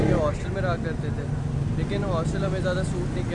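A young man talking, over a steady low background rumble.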